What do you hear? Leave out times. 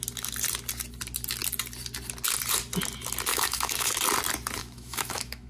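Foil wrapper of a baseball card pack crinkling and tearing as it is ripped open by hand.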